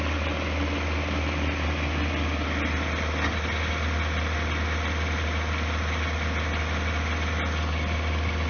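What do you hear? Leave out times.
Portable swingblade sawmill's engine running steadily.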